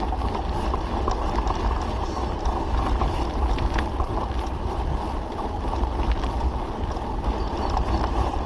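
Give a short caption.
Steady wind rumble on a handlebar-mounted camera's microphone while riding a mountain bike over a dirt and gravel track. Tyre noise runs underneath, with scattered small ticks and rattles from the bike.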